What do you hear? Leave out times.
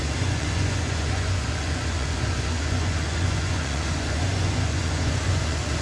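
Honda Shadow V-twin motorcycle engine idling steadily.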